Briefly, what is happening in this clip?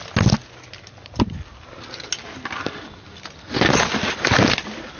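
Rustling and scraping of leaves and brush close against a body-worn camera as a climber moves at the base of a rock face.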